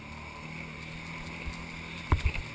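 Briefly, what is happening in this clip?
ATV engine running steadily as the quad travels a bumpy dirt trail, its low drone rising and easing a little with the throttle. Occasional sharp knocks cut through it.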